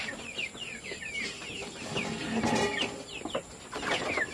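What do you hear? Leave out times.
Young white broiler chickens peeping.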